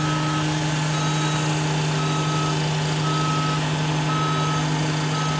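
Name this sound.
forklift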